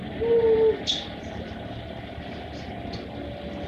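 Distant yard work outside, a steady low drone of powered garden equipment, heard faintly through the room. About half a second in, a short hummed 'mm' from a voice, followed by a brief light tick.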